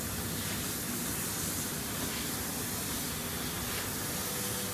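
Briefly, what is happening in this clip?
Grinding machine for motorcycle disc brake pads running.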